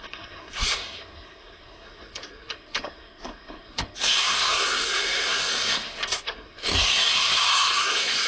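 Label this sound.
electric screwdriver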